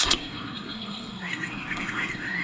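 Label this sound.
oyster shucking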